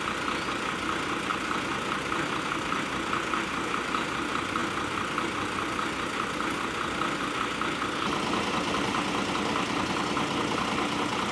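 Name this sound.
bus engine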